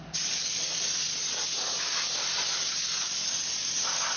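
Compressed air blasting from an air-hose nozzle: a loud, steady hiss that switches on suddenly about a third of a second in.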